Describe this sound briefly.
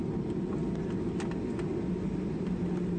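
Cabin noise inside a Boeing 737-800 taxiing after landing: a steady low rumble with a constant hum from its engines at idle, and a few faint clicks.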